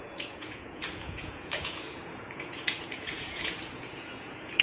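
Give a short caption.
Small plastic toy animals being picked up and handled, giving a few faint, irregular clicks and taps.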